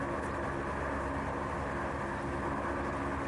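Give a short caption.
Airbus Helicopters AS350B3 Ecureuil hovering low just above the pad before touchdown: its turboshaft engine and main rotor give a steady noise at constant pitch.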